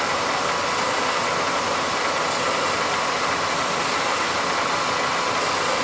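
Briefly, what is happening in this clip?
Kearney & Trecker 4H horizontal milling machine running steadily, its arbor-mounted cutter milling the teeth of a hardened steel rack.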